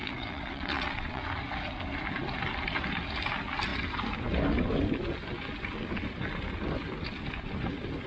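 Bicycle on studded tires rolling over packed snow, a steady rolling noise, with wind rumbling on the microphone.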